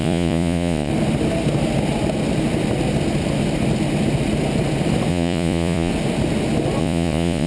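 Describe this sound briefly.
Go-kart engines running, a loud, steady, unchanging noise heard through a camera mounted on one of the karts.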